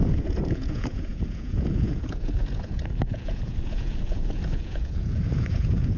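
Mountain bike rolling fast over a dirt trail: a steady low tyre rumble with scattered clicks and rattles, under heavy wind noise on the microphone.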